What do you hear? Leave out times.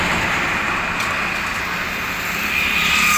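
Road traffic noise.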